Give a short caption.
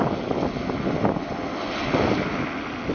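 Pilatus PC-12 single-engine turboprop running at taxi power, its turbine and propeller making a steady drone that eases slightly as the aircraft turns away.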